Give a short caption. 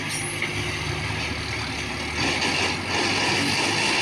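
Diesel engines of a tractor and a JCB backhoe loader working in a quarry pit, their pitch rising and falling as they are revved under load.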